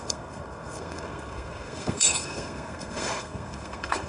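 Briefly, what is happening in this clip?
Sharp metal-on-metal clinks from hand tools and exhaust hardware being handled.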